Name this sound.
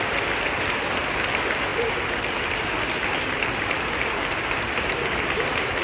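applause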